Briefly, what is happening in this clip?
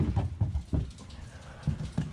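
Knocks, bumps and rattles of a drain pipe-camera reel cart and its monitor case being wheeled and carried into a basement, over a steady hiss.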